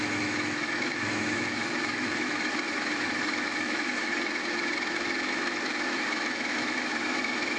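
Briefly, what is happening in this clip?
A small milling machine spindle running steadily as a homemade hardened drill-rod gear cutter cuts helical teeth into a 12L14 leaded-steel gear blank, with a steady whine held throughout.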